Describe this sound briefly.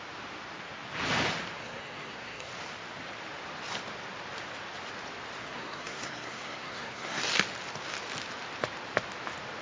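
Knife whittling a point on a green stick for a tarp stake: a few sharp cuts and small scraping ticks over a steady faint hiss.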